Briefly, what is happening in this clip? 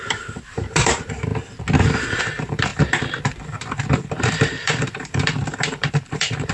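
A small hand screwdriver driving a screw into the plastic frame of an R2-D2 build kit.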